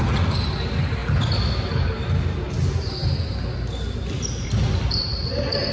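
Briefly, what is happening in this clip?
Volleyball rally on a hardwood gym court: repeated thuds of the ball being struck.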